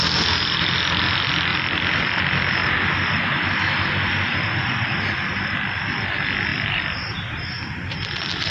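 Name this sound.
insects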